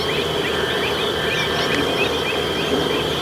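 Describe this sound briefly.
Wetland ambience.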